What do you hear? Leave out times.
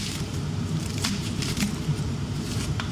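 Chef's knife slicing through a raw cabbage wedge on a plastic cutting board: a run of irregular crisp crunches and blade taps on the board, over a steady low background hum.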